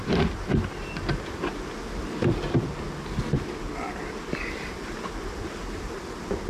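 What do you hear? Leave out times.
Steady buzz of honeybees flying around the hives.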